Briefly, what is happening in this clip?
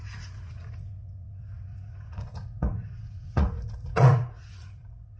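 Silicone spatula scraping shredded zucchini and carrot off a wooden cutting board into a nonstick frying pan. Several short knocks of board and spatula against the pan.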